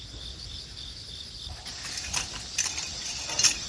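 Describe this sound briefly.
Steady chirring of field insects.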